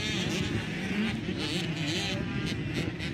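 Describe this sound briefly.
Motocross dirt bike engines revving up and down as the bikes ride the track, their pitch rising and falling again and again.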